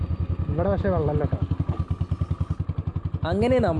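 Motorcycle engine running steadily at low speed, its exhaust beating in a rapid, even pulse, as the bike rolls off tarmac onto a rough gravel track.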